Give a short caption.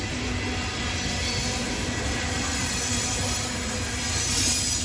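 Loaded coal hopper cars of a freight train rolling past at close range.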